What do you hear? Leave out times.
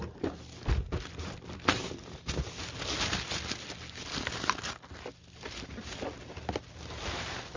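Clear plastic wrapping crinkling and tearing as it is pulled off a diecast car box by hand, a dense run of irregular crackles.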